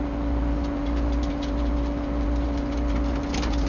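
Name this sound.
screw handling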